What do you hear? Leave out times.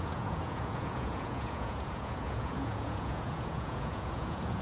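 Very heavy rain falling steadily on tiled roofs, banana leaves and puddled village lanes.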